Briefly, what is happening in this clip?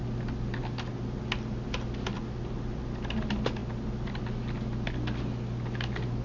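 Scattered, irregular light clicks and taps, like keys being typed, over a steady low room hum.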